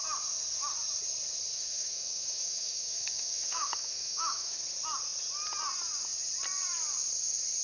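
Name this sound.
crow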